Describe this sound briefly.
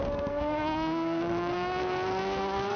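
BMW S1000RR superbike's inline-four engine at high revs, picked up by the bike's own onboard camera at racing speed, over a steady rush of noise.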